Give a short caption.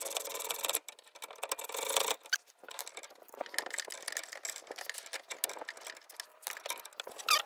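Screw-type coil-spring compressor being wound down on a Lada 2107's rear coil spring.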